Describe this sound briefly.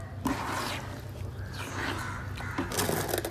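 Fingers crumbling and scraping a dry clay cake into a tub of muddy water: irregular gritty crackles and clicks, with squelching and sloshing as the wet mud is squeezed by hand.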